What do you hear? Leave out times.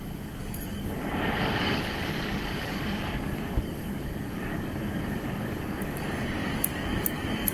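Hair-cutting scissors snipping in two quick runs of light, crisp clicks over a steady background hum.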